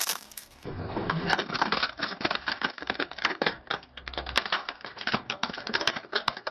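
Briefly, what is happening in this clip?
A car tyre rolling slowly over toys and crushing them. Plastic crackles and snaps in a long run of sharp cracks, and rubber toys being squashed give out wavering squeaks in two short bursts.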